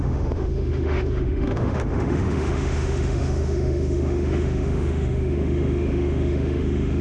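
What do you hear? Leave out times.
Ducati Diavel's L-twin engine, first running at low revs with a fast pulsing beat.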